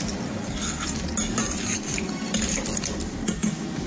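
Clams in their shells tipped into a stainless steel sauté pan of pasta and sauce, then stirred in with a metal spoon, shells and spoon clinking against the pan in a run of small clicks. Two sharper knocks come about three and a half seconds in.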